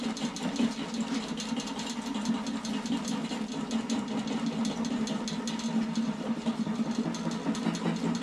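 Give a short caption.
Electric drum-type drain cleaning machine running steadily, its motor humming with a fast, fine rattle as the spinning cable works through a clogged house trap in a sewer line.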